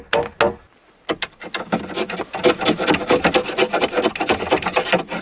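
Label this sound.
circular saw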